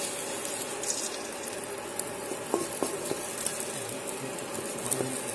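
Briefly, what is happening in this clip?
An egg frying in oil in a honeycomb-pattern stainless non-stick wok: a steady sizzle with scattered small crackles and pops.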